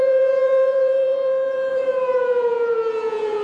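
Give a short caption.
American Signal ASC T-128 rotating electromechanical warning siren sounding its steady alert tone, growing louder and softer as the horn turns past.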